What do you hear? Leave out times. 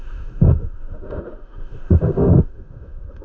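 Small waves lapping and slapping against a stand-up paddleboard in irregular bursts.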